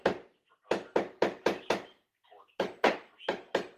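Loud, sharp knocks in quick runs of five or six, about four a second, with short pauses between the runs.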